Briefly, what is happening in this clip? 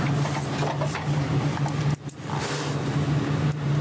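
Steady low hum with hiss.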